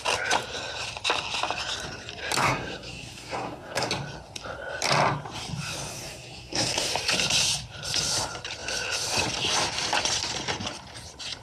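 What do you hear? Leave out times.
Scissors cutting brown paper in a run of snips, with the paper rustling and scraping on a wooden desk as it is handled.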